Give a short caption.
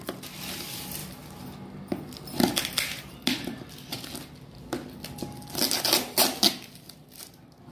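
Plastic parcel wrapping and packing tape crinkling and tearing in irregular bursts as a package is unwrapped by hand.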